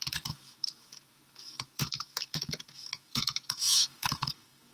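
Typing on a computer keyboard: irregular short runs of key clicks with brief pauses between them.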